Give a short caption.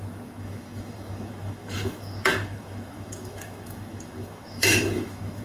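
A few light clicks and taps of a utensil against a glass bowl while melted ghee is poured into milk.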